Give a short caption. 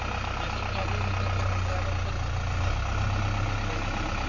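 JCB 3DX backhoe loader's diesel engine running at low speed as the machine drives slowly forward, a steady low rumble.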